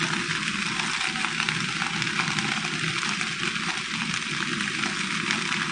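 Banana-leaf parcels of wet anchovies sizzling and crackling as they char on a wire grill over an open flame: a steady sizzle dotted with many small crackles.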